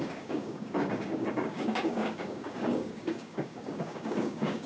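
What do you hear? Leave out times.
Continuous irregular metallic clattering and knocking from a pig transport trailer, its metal floor, bars and panels rattling as the pigs inside shift about.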